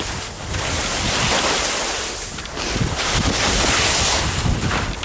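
Wind rushing over the microphone while skis scrape and hiss across snow on a downhill ski run, the noise swelling and easing with the turns.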